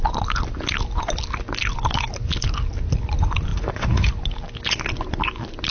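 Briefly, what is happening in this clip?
Chewing gum close to the microphone.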